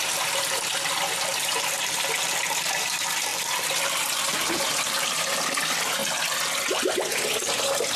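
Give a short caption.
Water running steadily through a Maytag Bravos XL top-load washer's drum as it drains and refills itself. The machine is stuck with an out-of-balance load, and the owner guesses it is trying to rebalance the towels by soaking them again.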